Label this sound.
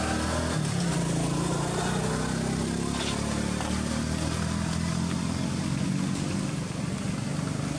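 engine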